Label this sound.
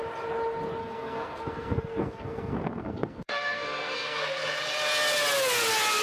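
race car engine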